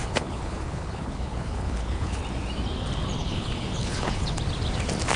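Outdoor ambience: a low wind rumble with faint bird calls and a few small clicks, then a short crunch of feet on gravel about five seconds in as a stone is thrown.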